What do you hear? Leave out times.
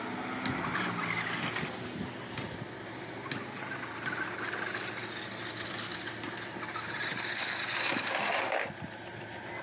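Electric Traxxas radio-controlled truck driving over gravel in short bursts of throttle, its motor whining and its tyres scattering stones.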